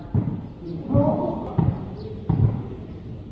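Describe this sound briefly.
A volleyball being kicked and headed in a game of foot volleyball.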